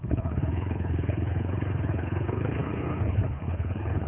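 Motorcycle engine running steadily as the bike is ridden, a fast even putter of firing pulses.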